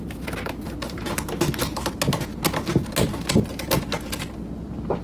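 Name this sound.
cat claws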